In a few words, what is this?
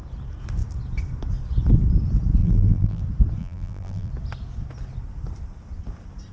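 footsteps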